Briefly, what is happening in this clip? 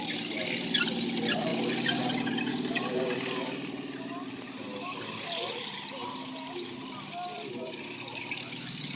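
M3 Stuart light tank driving past.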